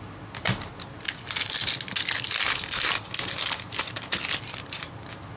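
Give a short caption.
A 2024 Topps Star Wars Chrome hobby pack's foil wrapper being torn open and crinkled.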